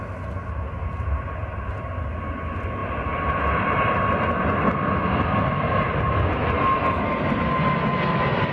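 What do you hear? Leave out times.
Boeing 777's two jet engines at take-off thrust as the airliner lifts off and climbs overhead.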